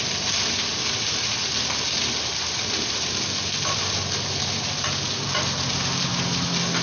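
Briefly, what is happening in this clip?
Meat and vegetables sizzling steadily on a Blackstone propane flat-top griddle as cooked rice is spooned onto it, with scattered light clicks and scrapes of a metal spoon against the steel pot.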